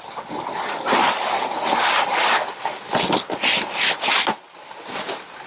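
A cloth rubbing and scrubbing over the fabric and vinyl of a sailboat's cockpit enclosure in a series of uneven wiping strokes.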